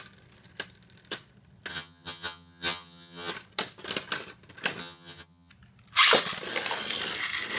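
Two Beyblade Burst tops clashing in a plastic stadium, sharp clacks coming quicker and quicker. About six seconds in comes one loud hit, then a steady rattling scrape.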